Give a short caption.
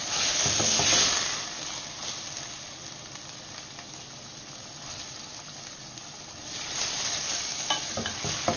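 Potatoes and fenugreek leaves frying in oil in a stainless steel pot, a steady sizzle.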